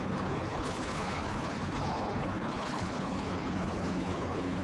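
Steady noise of heavy road traffic on a busy highway, cars and trucks running past continuously with a low engine hum under it.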